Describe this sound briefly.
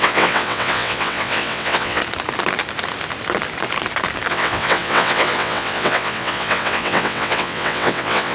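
Rain falling.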